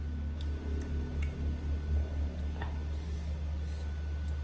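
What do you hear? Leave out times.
Close-up eating sounds: chewing and slurping mouthfuls of meat from a bowl of meatball soup in chili broth, with a fork and spoon clicking now and then against the bowl. A steady low hum sits underneath.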